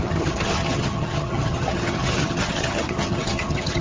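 Plastic bags rustling and crinkling as they are pulled open and handled, ending with a sharp tap.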